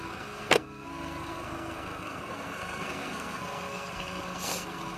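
Volkswagen Mk4 Golf GTI engine idling steadily, with one sharp knock about a second in.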